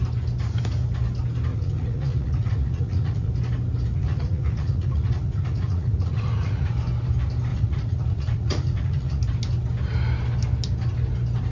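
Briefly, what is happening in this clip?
Howard Miller 613-303 mechanical pendulum clock movement ticking steadily, over a steady low hum.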